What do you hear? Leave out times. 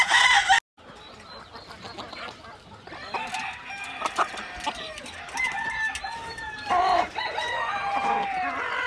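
Chickens clucking and calling as they peck at azolla offered through wire mesh.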